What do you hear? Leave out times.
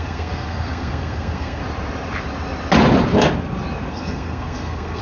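Tractor diesel engine idling steadily.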